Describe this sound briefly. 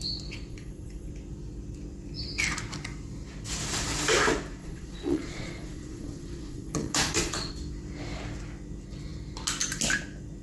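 Eggs being cracked and emptied into a glass bowl.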